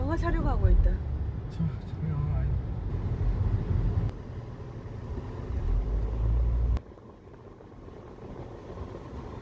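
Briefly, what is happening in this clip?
Car driving on city streets, heard from inside the cabin: a steady low rumble of engine and road noise.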